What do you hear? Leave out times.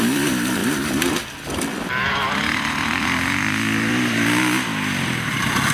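Enduro dirt bike engines revving hard on rocky trail sections, their pitch rising and falling over and over as the riders work the throttle, with short drops between bursts.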